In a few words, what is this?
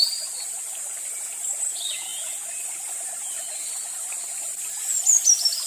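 birds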